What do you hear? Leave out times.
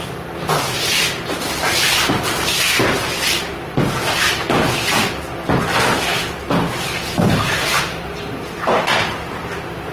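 Long-handled broom swishing across a hard floor in about a dozen irregular strokes, with a few light knocks.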